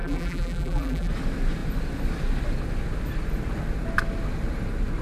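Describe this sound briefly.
Truck driving along a rough dirt road, heard from inside the cab.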